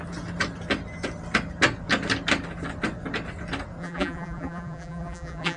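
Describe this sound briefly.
Chickens pecking at a hard surface.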